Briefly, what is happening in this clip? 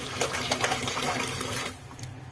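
Tap water running into a stainless steel sink while dishes, a plastic container and a metal pot are rinsed and handled, with repeated clinks and clatter of crockery, cutlery and metal against the sink.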